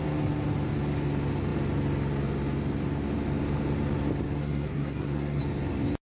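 Snowmobile engine running at a steady speed, heard from the seat while riding, a constant hum over a wash of noise. It cuts off abruptly near the end.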